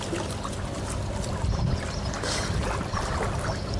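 Water lapping and trickling at the surface, steady and fairly quiet, with faint scattered ticks and small splashes.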